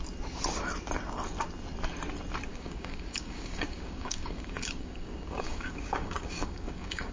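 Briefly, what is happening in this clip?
Close-miked chewing and mouth sounds of a person eating a soft egg omelette with shredded chicken in green chili sauce, with many irregular short clicks from the mouth throughout.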